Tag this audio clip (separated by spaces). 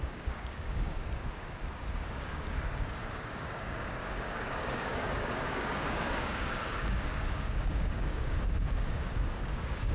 Monotonous Traffic Water Wind